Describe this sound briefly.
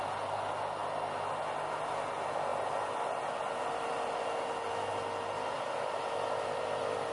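Electric jigsaw cutting into blue foam board, its motor running steadily with the blade sawing the foam.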